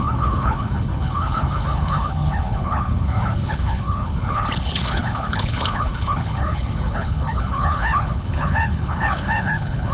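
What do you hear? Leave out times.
A large flock of birds calling without pause, many short overlapping calls massed together, over a steady low hum.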